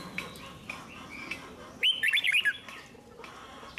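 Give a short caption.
Red-whiskered bulbul singing.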